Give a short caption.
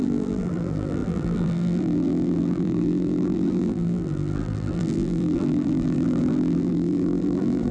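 Kawasaki KLX trail bike's single-cylinder four-stroke engine under way, the throttle opening and closing so the engine note rises and falls over and over.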